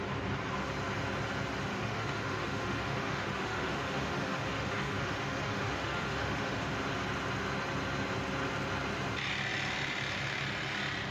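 Steady hum of running electric machinery. About nine and a half seconds in, a higher whir joins for under two seconds: a portable electric bag closer sewing machine running.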